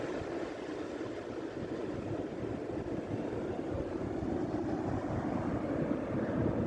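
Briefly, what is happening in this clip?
Sea surf breaking and washing up a sandy beach: a steady rushing noise with no clear gaps between the waves.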